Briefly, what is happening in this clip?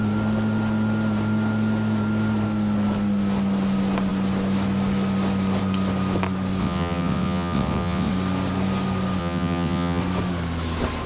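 Mercury outboard motor on a microskiff running steadily at about half throttle, held there for its break-in, with wind on the microphone and the hull slapping through choppy water.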